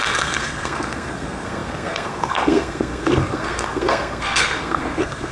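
A person biting into a grilled panini sandwich, with a sharp crunch near the start, then chewing it with scattered small crunches.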